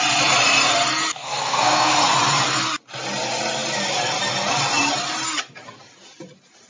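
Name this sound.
drill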